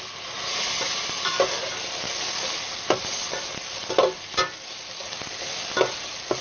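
Chopped onion, garlic, ginger and tomato sautéing in oil in a metal pot, a steady sizzle, while a ladle stirs them with several sharp clinks and scrapes against the pot.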